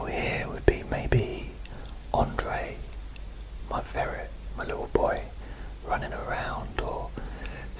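A man whispering in short phrases, with brief pauses between them.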